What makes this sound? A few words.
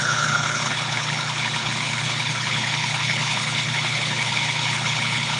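electric motor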